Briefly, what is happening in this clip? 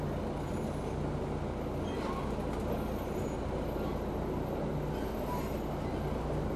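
City bus engine running with a steady low drone as the bus drives along, heard from inside the bus.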